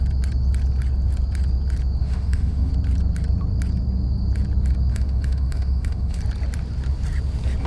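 Wind buffeting the microphone as a steady low rumble, with a run of light rapid ticks that stops about six and a half seconds in and a brief louder rustle near the end.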